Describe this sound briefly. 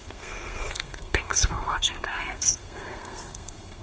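A woman whispering close into the microphone, with a few sharp clicks and taps between the phrases.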